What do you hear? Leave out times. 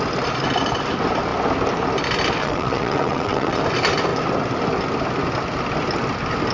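Steam-powered sawmill running: a steady clatter of machinery and carriage.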